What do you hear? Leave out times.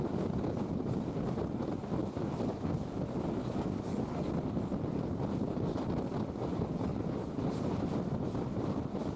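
Running noise of a passenger train heard from an open coach window at speed: a loud, steady rumble of wheels on rails with rushing air.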